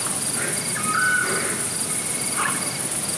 SBG, Mas Reig - Noche
Un paisaje sonoro nocturno de gran riqueza y densidad en Mas Reig, con la presencia de autillos y algún otro ave, anfibios en la balsa y sonidos distantes procedentes desde los campos colindantes, sobre el fondo continuo producido por los insectos en esta época del año.